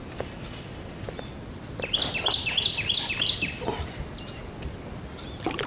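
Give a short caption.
Water splashing and sloshing beside a kayak in separate bursts as a hooked bass is fought and brought to the surface.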